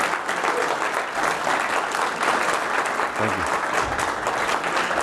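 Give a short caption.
A roomful of people applauding, a dense, steady clapping.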